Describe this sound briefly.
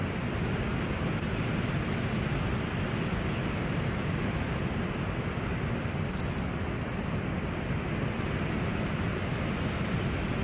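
Steady low background hum with a few faint clicks as a hand-held bicycle chain breaker tool is worked against the chain to push out a pin.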